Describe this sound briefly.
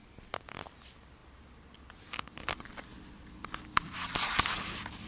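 Handling noise from a phone being moved around with its microphone rubbed.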